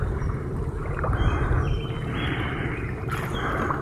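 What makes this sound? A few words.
kayak paddle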